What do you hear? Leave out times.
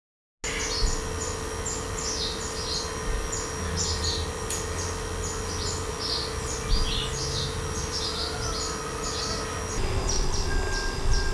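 Small birds chirping in short, high, falling calls at an irregular pace, over a steady low hum.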